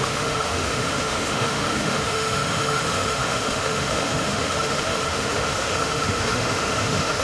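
Tap water running in a steady stream onto live snails in a plastic colander, splashing continuously as they are rinsed clean.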